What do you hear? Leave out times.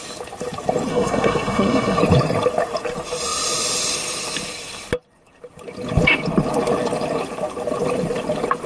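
Scuba diver breathing through a regulator, heard through the camera housing underwater.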